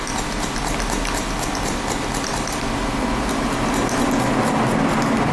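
Barber's scissors point-cutting (chipping) into the ends of a held section of hair: a quick run of light snips.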